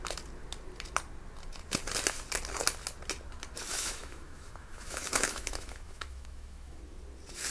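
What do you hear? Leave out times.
Clear plastic zip-lock bags of square diamond-painting drills handled and turned over, the plastic crinkling in several short rustles, with small scattered clicks of the drills shifting inside.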